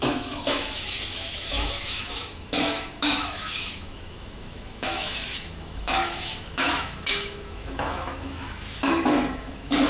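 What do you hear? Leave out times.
Steel spoon stirring potato curry in a steel kadhai, with irregular clinks and knocks of metal on metal as it scrapes and strikes the pot and the steel plate lid.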